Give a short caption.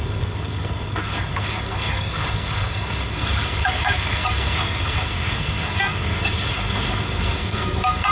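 Egg masala sizzling steadily on a large flat steel tawa.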